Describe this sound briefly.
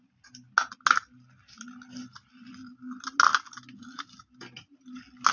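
Glass marbles clicking against each other and a plastic cup. A few single sharp clicks come first.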